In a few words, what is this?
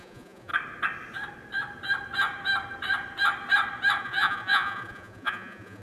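turkey call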